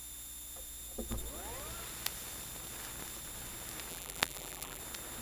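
Vinyl record surface noise from the stylus riding the lead-in groove: a steady hiss and low hum with a few sharp crackle clicks, and one brief louder noise about one and a half seconds in.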